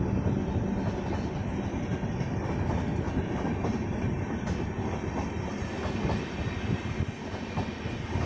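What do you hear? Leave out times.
LHB passenger coaches of an Indian express train rolling past slowly: a steady rumble of wheels on rail, with a continual clickety-clack as the wheels cross rail joints.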